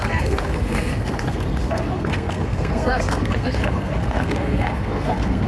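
Steady street background noise with faint, scattered voices of people nearby.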